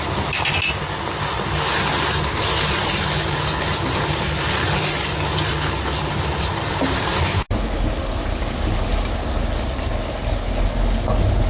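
Keema frying with a soft sizzle as a spoon stirs it round a nonstick pan. There are two sharp knocks of the spoon about half a second in, and one more knock near the end as fried onions are scraped off a plate into the pan.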